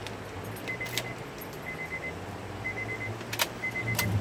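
Car key clicking in the ignition while the car's warning chime beeps about once a second, with a low hum underneath that grows louder near the end.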